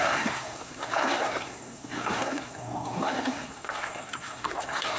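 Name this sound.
fish splash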